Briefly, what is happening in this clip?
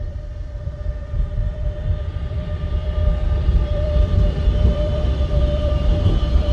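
DB Class 185 (Bombardier TRAXX) electric locomotive approaching and growing steadily louder: a steady whine of several fixed tones from its electric drive over a low rumble of wheels on the rails.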